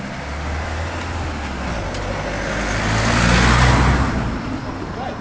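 A car passing close by: its engine hum and tyre noise grow louder, peak about three and a half seconds in, then fade away.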